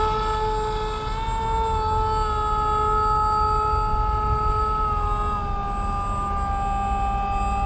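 Electric motor and propeller of a foam radio-control F-16 model in flight: a steady whine with a few overtones, dipping slightly in pitch about five seconds in.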